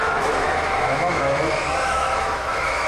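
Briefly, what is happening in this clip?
Radio-controlled drift cars with electric motors whining, the pitch rising again and again as they accelerate across the floor.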